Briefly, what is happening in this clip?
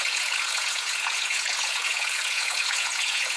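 Water running steadily from a bath tap and falling into a bathtub, an even, unchanging splash of water.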